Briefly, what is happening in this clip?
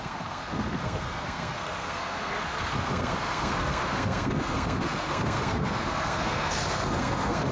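WWII US Army six-wheel-drive heavy wrecker truck's engine running as the truck drives slowly up a rough grass track, growing louder as it comes close and passes.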